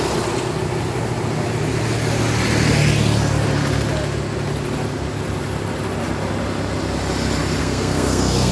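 Road traffic: vehicles pass one after another, each rising and fading, once at the start, again about three seconds in and again near the end. A steady low engine hum runs underneath.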